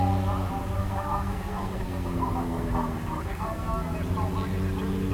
Silverstone Circuit, Towcester, UK - british motorcycle grand prix 2019 ... moto three ... fp2 contd ...
british motorycle grand prix 2019 ... moto three ... free practice two contd ... maggotts ... lavalier mics clipped to bag ...